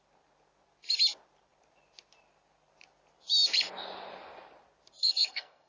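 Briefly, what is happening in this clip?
Chickadee calling close to the microphone.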